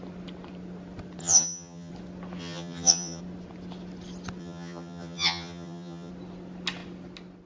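White-faced capuchin monkey giving a few short, high-pitched squeaks over a low steady hum, with a click near the end; the sound cuts off suddenly just before the end.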